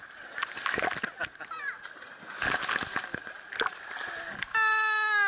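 Pool water splashing and sloshing close to a camera sitting at the water's surface, as children slide down a water slide into the pool. Near the end a child lets out one long, loud cry after falling over.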